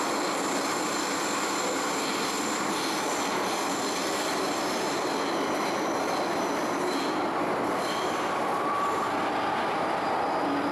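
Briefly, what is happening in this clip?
MTR M-Train metro car heard from inside while running at speed through a tunnel: a steady rumble of wheels on rail.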